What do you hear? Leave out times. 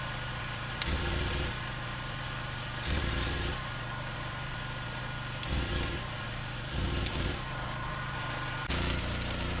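Arc welding with a flux-core wire-feed welder.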